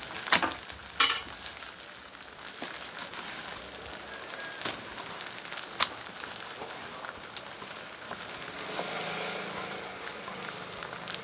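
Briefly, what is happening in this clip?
Steady sizzle of frying, with sharp clicks and snips of kitchen scissors cutting braised pork and a knife tapping a wooden cutting board.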